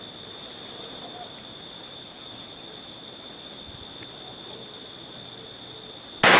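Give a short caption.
A single .22LR shot from a CZ American bolt-action rifle.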